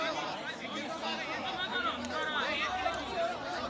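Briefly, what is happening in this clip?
Several people talking over one another in loose, overlapping chatter, with voices calling out now and then.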